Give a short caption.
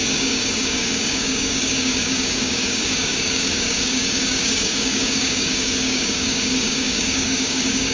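Paint spray booth's air handling running with a steady hum and hiss, together with the compressed-air hiss of a paint spray gun being used on a car hood.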